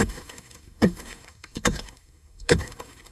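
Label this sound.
pick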